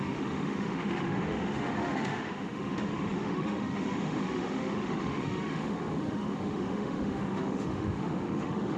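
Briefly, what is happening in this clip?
JCB 3DX Super backhoe loader's diesel engine running steadily under load while the backhoe bucket digs into a pile of crushed stone, with the stones scraping and clattering at times.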